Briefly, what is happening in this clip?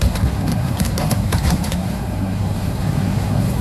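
Small fishing boat's motor running steadily underway, over the rush and slap of choppy water.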